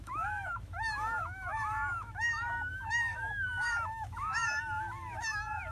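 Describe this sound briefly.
A litter of newborn German Shepherd puppies, only hours old, crying and squealing together: many short high cries that rise and fall in pitch, overlapping without a break.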